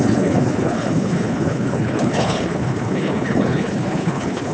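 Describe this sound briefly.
Steady street noise.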